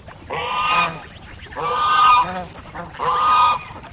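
Domestic geese honking: three drawn-out honks, evenly spaced about a second and a half apart.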